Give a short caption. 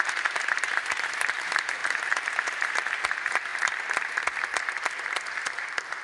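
Audience applauding.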